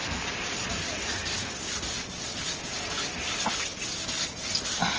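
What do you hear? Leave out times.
Fine wet-and-dry paper on a hand pad rubbing back and forth over the wet clearcoat of a car's boot lid: steady rubbing with quick, light strokes. The lacquer is being wet-sanded flat to take out orange peel.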